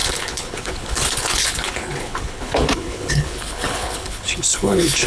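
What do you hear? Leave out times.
Copper pipe being rubbed clean with an abrasive pad: repeated scraping and rubbing strokes.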